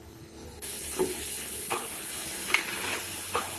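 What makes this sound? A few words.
air hiss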